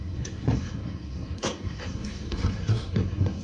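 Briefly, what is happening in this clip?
Side cutters snipping and clicking on a computer power supply's wiring: a series of sharp, irregularly spaced snips.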